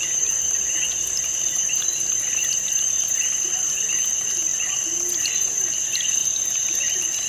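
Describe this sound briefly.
Insects chirping: a steady high trill with rows of short, rapidly repeated chirps, like crickets.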